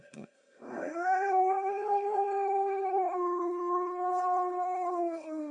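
Scottish Deerhound giving one long, loud howl: it starts about half a second in, rises quickly in pitch, then is held steady and slides down a little near the end.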